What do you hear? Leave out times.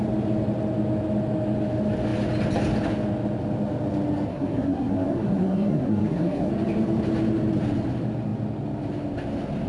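Mercedes-Benz Citaro Facelift city bus engine idling at a stop, a steady hum whose pitch shifts slightly now and then.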